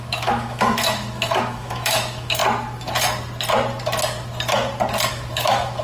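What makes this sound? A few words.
hydraulic press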